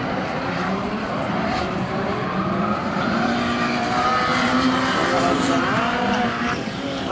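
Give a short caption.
Drift cars sliding through the course: high-revving engines rising and falling in pitch as the throttle is worked, with tyres squealing and skidding. It swells in three main surges as the cars come through.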